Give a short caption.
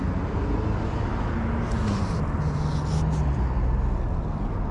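Road traffic passing close by: a steady wash of tyre noise with the low hum of car engines rising and falling as vehicles go by.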